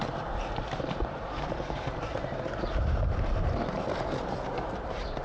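Skateboard wheels rolling over concrete, with sharp clacks of boards hitting the ground and a heavier low rumble of rolling about two and a half seconds in.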